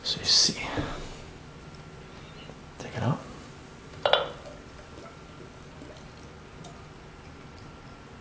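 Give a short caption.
Vodka poured slowly from a glass bottle into a jar packed with cucumber spears, giving a faint trickle and dripping of liquid.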